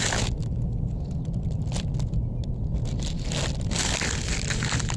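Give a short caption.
Rustling and crinkling handling noise close to the microphone, with scattered small clicks over a low steady rumble.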